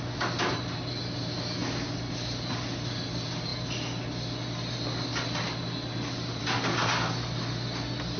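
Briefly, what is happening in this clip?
Steady low hum of kitchen background noise, with about six short rustles and knocks as hands handle puff pastry and the parchment paper under it.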